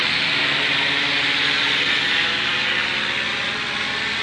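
Align T-Rex 600 electric RC helicopter in an MD500 scale body flying overhead: a steady whine and hiss from its rotors and drive, with several steady tones through it, growing slightly quieter in the last second or so.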